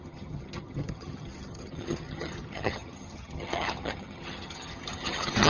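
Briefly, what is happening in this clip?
Sheets of glaze ice cracking and breaking off a car's body panels: irregular bursts of crackling and crunching with a few sharp snaps, and broken pieces clattering down onto the concrete driveway.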